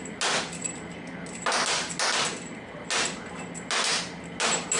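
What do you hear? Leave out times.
Steel cylinder-head bolts for a 2001 Yamaha R6 clinking against each other and the bench as they are handled and set down: about a dozen sharp metallic clinks at uneven intervals.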